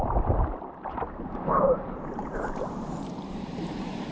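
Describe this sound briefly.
A splash as a body hits the water of a swimming pool after a jump from the high diving platform.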